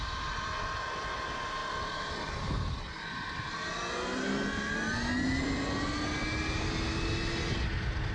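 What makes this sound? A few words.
electric motorcycle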